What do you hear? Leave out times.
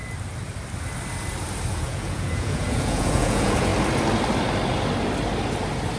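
A passing motor vehicle.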